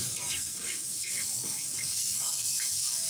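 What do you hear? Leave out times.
Egg noodles sizzling in a hot wok, a steady hiss, while a metal ladle stirs and tosses them, scraping and clinking irregularly against the wok.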